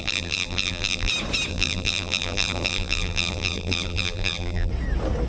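Bird calling in a rapid run of high, squeaky notes, about four or five a second, that stops near the end, over a steady low rumble.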